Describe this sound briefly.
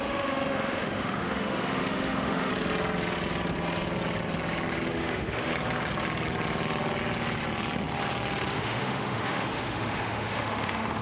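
Propeller engines of World War I replica fighter planes, biplanes and a Fokker Dr.1 triplane, flying overhead together. A steady drone whose engine notes slide in pitch as the aircraft pass.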